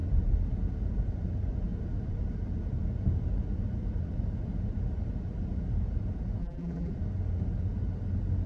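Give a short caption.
Steady low vehicle rumble.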